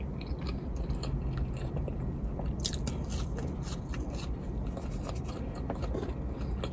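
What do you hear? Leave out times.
Close-up chewing and mouth sounds of a person eating a fast-food meal.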